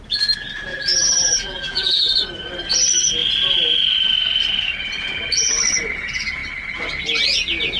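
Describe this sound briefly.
Several caged finches singing at once: long trills of rapidly repeated notes, held whistled notes and short chirps overlapping throughout.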